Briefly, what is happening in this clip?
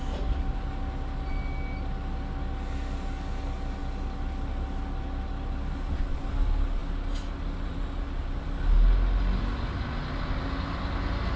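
Nissan Diesel PF6HT03 six-cylinder diesel engine of a NaGaRa 3 railcar idling while stopped, heard from inside the passenger cabin, with a steady low rumble.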